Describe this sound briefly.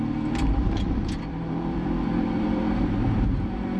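Toyota MR2 race car's engine, heard from inside the cabin, running hard at racing speed.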